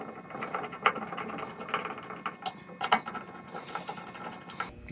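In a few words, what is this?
handling noise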